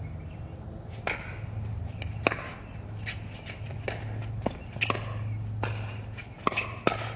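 Pickleball rally: paddles striking a hard plastic pickleball, with the ball bouncing on the court, in a quick series of sharp pops about two a second. A steady low hum runs underneath.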